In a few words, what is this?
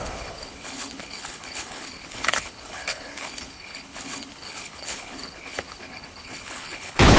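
gunshot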